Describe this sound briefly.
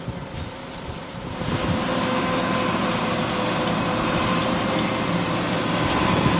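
Combine harvester running while harvesting soybeans, its engine and threshing machinery a steady din.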